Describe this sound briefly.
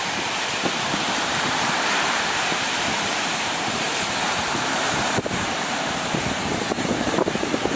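Rough surf breaking on a sandy beach, a steady rush of waves.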